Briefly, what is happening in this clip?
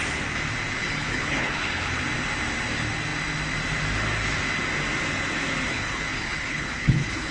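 Veneer clipper production-line machinery running steadily, with a steady high whine over a continuous machine rumble.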